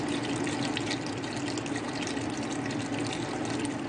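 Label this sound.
pouring liquid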